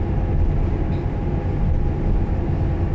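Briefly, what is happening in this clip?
Onboard ride in a 2009 Mercedes-Benz O530 Citaro Facelift city bus: the diesel engine and drivetrain running with a steady hum over road rumble.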